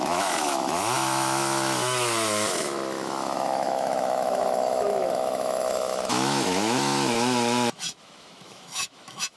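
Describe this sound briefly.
Petrol chainsaw running and cutting through a log, its engine pitch rising and falling several times as it is revved.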